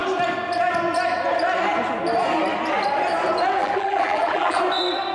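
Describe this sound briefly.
Live basketball play on a hardwood court: the ball bouncing and players' feet on the floor, with two short high-pitched chirps.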